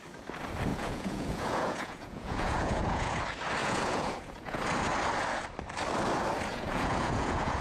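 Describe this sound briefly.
Skis sliding and scraping over hard-packed snow through a run of turns.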